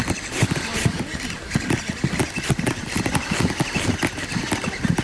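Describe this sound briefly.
A fishing reel being wound in against a hooked fish.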